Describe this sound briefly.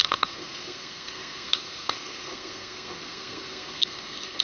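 A quiet room with about twenty sharp, irregularly spaced clicks and ticks, some in quick clusters of two or three, over a low steady hiss.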